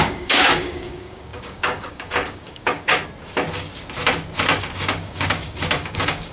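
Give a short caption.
A metal screwdriver clicking, tapping and scraping against a computer motherboard and its steel case as the motherboard screws are worked out.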